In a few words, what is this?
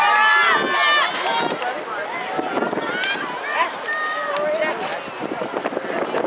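starting pistol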